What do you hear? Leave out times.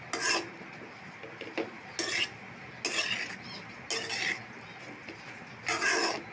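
Metal slotted spoon stirring and scraping diced potatoes and spices around an aluminium karahi.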